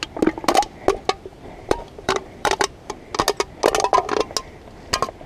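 An old rusty knife tapping and pressing against an empty aluminium beer can, the thin metal clicking and crinkling in a quick, irregular string of sharp taps as the can's opening is bent out.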